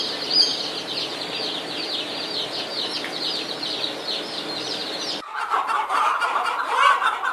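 A crowd of newly hatched Kadaknath chicks cheeping shrilly and constantly. About five seconds in, the sound cuts to adult Kadaknath chickens clucking, lower in pitch.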